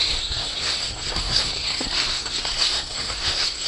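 Footsteps of a person walking along a lane, soft and fairly regular, over a steady high-pitched background hiss.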